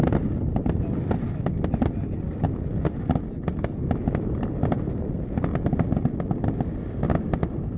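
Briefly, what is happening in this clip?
Fireworks display.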